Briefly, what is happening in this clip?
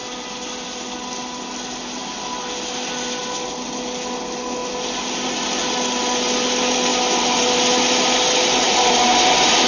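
Claas Jaguar 980 self-propelled forage harvester chopping maize: a loud, steady machine noise of engine and cutterhead, with a whine and a rushing hiss.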